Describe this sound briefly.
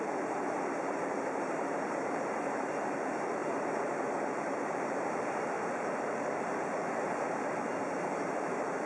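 Loud, steady machinery noise of a ship's engine room, with the ferry's diesel engines running at constant speed.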